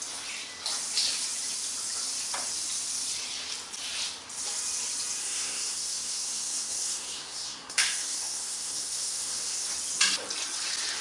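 Water from a handheld shower sprayer running into a salon shampoo basin as a steady hiss, with splashing as hands scoop water over the face. The spray drops briefly a couple of times, and there are a few louder splashes in the second half.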